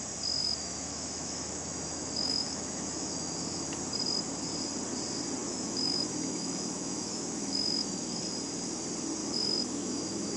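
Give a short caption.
Steady, high-pitched chorus of crickets and other insects, with regular pulsing chirps.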